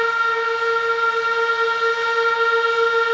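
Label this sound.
steam locomotive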